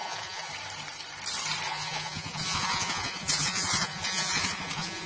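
Battered paneer pieces sizzling as they deep-fry in hot oil, the sizzle swelling up a few times as more pieces are dropped in.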